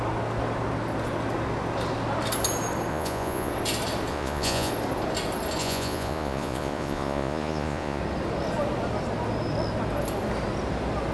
Boulevard Jules Guesde, Saint-Denis, France - Outside Église Saint-Denis-de-lEstrée
This recording is one of a series of recording, mapping the changing soundscape around St Denis (Recorded with the on-board microphones of a Tascam DR-40).